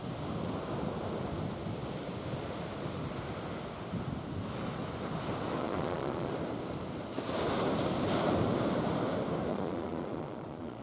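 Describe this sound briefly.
Sea waves breaking and washing up on a rocky and pebbly shore.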